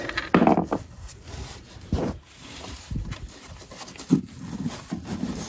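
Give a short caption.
Scattered knocks, scrapes and rustles from a gloved hand groping inside a snowmobile's opened chain case for a nut behind the bolt.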